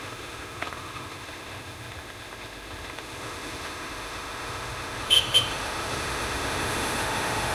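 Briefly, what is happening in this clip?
An auto-rickshaw drives past close by.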